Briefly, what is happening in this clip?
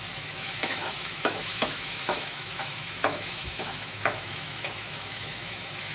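Mushroom curry frying in oil in a nonstick pan with a steady sizzle.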